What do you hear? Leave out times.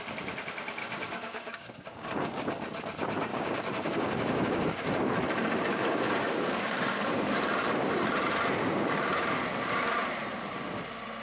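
Volvo 122's B18 four-cylinder engine with twin SU HIF6 carburettors running just after a cold start.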